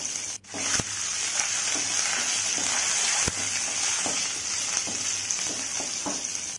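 Hot oil sizzling in a steel kadai while a wooden spatula stirs a tempering of dals, crushed garlic, dried red chillies and curry leaves, with scattered scrapes and taps of the spatula on the pan. The sizzle breaks off briefly about half a second in and again near the end.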